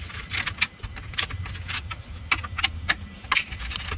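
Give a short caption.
Irregular small metallic clicks and scrapes of a flathead screwdriver working the terminal screws of a sheet-metal AC disconnect box as its wires are loosened and pulled free.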